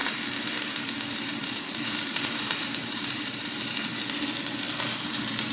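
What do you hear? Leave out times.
Stick (shielded metal arc) welding with a 7018 electrode, laying the final passes on a steel truck frame rail: the arc crackles steadily without a break.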